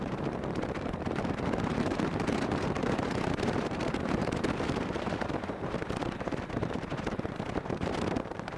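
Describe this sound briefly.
Snowmobile riding at speed, its engine drone mixed with wind buffeting the microphone.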